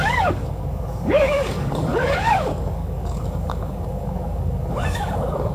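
Tent door zipper being pulled shut in several strokes, each rasp rising and then falling in pitch as the pull speeds up and slows down.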